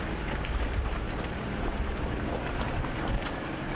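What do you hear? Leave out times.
Jeep driving on a rough trail: a loud, steady rumble and hiss with many small knocks and rattles.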